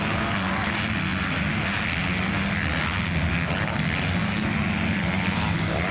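Several 250cc-class motocross bike engines running together as the pack races through a turn, in a steady, overlapping drone.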